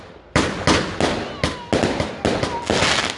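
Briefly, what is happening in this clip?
A multi-shot firework cake firing.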